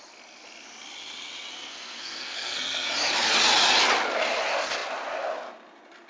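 A 1/10-scale 4x4 RC short course truck runs at full throttle on asphalt, its 3650-size 3500KV brushless motor on 4S giving a high electric whine over tyre hiss. The sound grows louder as the truck approaches, peaks about three and a half seconds in as it passes close by, then falls away suddenly about five and a half seconds in.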